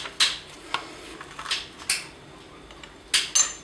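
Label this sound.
carburetor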